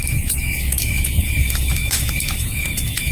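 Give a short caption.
Fire crackling: irregular snaps and pops over a low rumble.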